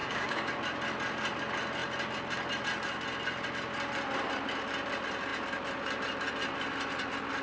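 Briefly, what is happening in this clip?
Tractor engine running steadily while its hydraulics lower the loading table of a New Holland 1002 stack wagon.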